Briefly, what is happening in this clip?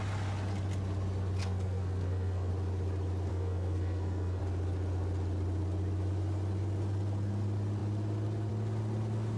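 Helio Courier's Lycoming GO-480 geared six-cylinder engine and propeller running steadily, heard from inside the cockpit.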